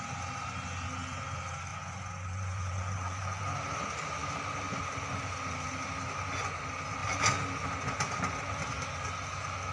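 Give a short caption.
Hydraulic excavator's diesel engine running steadily while digging and loading.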